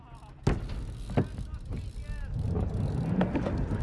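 BMX bike striking a concrete skatepark ledge, with sharp knocks at the start, then about a second and one and a half seconds in, followed by the tyres rumbling as it rolls away over concrete.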